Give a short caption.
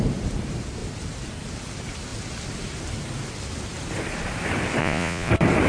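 Recorded thunderstorm.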